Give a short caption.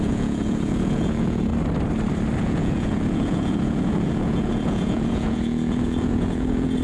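Racing kart engine heard from onboard, running hard at high revs, its pitch climbing slowly as the kart gains speed.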